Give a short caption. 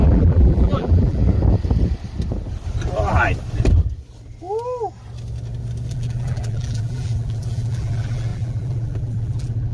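Strong wind buffeting the microphone as a van's driver door is opened.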